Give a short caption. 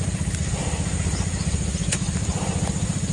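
A small engine idling steadily, a low, fast, even putter, with a few light clicks from hands working banana bait onto a hook.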